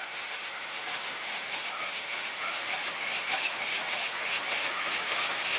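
Steam locomotive hauling a train of coaches, approaching and growing steadily louder, its exhaust beats coming through more sharply near the end.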